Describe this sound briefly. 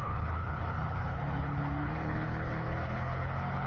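Dirt modified's GM 602 crate small-block V8, heard from inside the cockpit. It runs hard throughout, rising in pitch again and again as it accelerates and falling back as it eases off.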